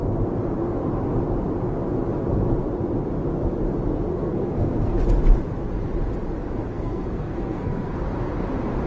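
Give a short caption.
Steady road and tyre noise inside the cabin of a Lexus RX 450h cruising on a highway: a low, even rumble with a faint steady hum. A short bump comes late on.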